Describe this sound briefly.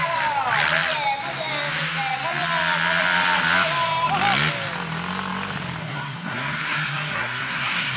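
Sport quad bike engine revving up and down repeatedly as the ATV is ridden around a sand bullring, with voices over it.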